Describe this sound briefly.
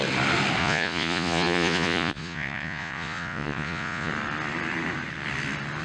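Motocross bike engines revving up and down hard as the bikes race and jump around a dirt track, the pitch rising and falling with the throttle.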